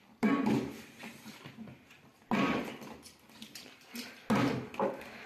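Plastic water bottle being flipped and landing on a tabletop: three sharp thuds about two seconds apart.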